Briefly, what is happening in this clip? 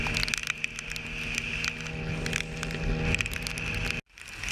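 Yamaha street bike's engine running at a steady pitch while riding in the rain, with a dense crackle of raindrops striking the camera and a constant high hiss.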